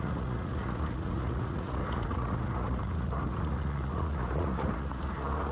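Four-wheel-drive rally car's engine running steadily under load, heard from inside the cabin over tyre and road noise; its pitch drops a little about three and a half seconds in. A single sharp knock comes about four and a half seconds in.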